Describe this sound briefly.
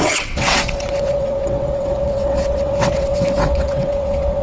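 A small steel screw part rubbed by hand along a flat metal file: eight short rasping strokes in four pairs.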